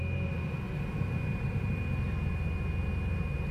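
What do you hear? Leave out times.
1981 DeLorean DMC-12's PRV 2.85-litre V6 started from inside the cabin.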